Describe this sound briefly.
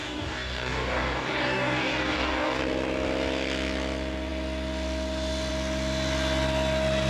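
Align T-Rex 800 RC helicopter, converted for crop spraying, flying fast passes.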